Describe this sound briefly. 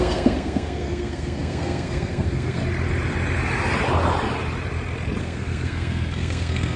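Tata Hitachi hydraulic excavator's diesel engine working under load, with loose stones crashing into a steel tipper truck bed a few times.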